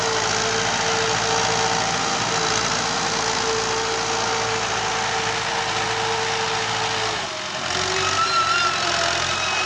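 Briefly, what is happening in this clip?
Fiat 640 tractor's four-cylinder diesel engine running steadily as it pulls a disc harrow through the field.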